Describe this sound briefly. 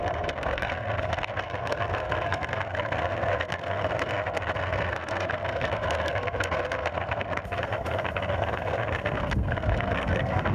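DIY electric longboard rolling on asphalt at about 10 mph. The 83 mm urethane wheels make a steady road rumble under the whine of its brushless outrunner motor and belt drive.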